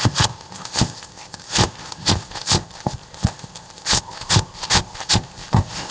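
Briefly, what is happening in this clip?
Steel meat cleaver chopping green vegetable stalks on a thick wooden chopping block.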